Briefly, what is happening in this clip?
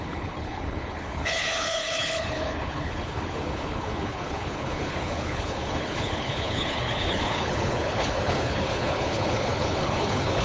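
ČD InterPanter electric train running through the station, with a steady rumble of wheels on rails that grows louder as it passes.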